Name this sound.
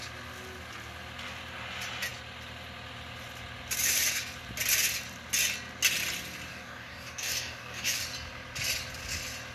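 shovel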